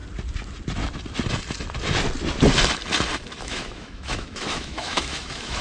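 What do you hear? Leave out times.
Footsteps crunching in snow at a steady walking pace, one crunch for each step.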